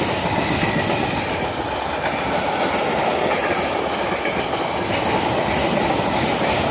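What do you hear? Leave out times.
Freight train of open wagons and tank wagons rolling past close by, a steady rumble of wheels clattering over the rail joints.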